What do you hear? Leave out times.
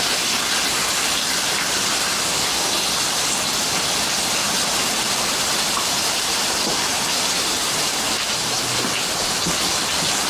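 Steady sizzling hiss of bacon frying on a Blackstone flat-top griddle, mixed with rain falling.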